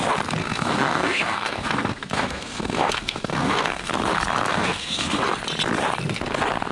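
Footsteps crunching through snow at a walking pace, with rustling and scraping of clothing and gear.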